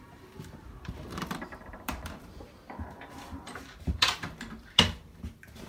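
Room door being unlocked and opened: small clicks and rattles of the lock and handle, then two sharp knocks about four and five seconds in.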